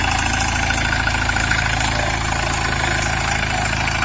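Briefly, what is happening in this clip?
Captain 250 DI compact tractor's diesel engine running steadily as it pulls a tined cultivator through ploughed soil, fading slowly as the tractor moves away.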